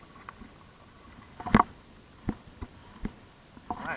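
A few sharp knocks and bumps of handling as a small largemouth bass is reeled in on a spincast rod and lifted out of the water; the loudest knock comes a little under two seconds in, with three lighter ones after it.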